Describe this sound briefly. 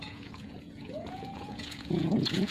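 Nursing puppies whimpering.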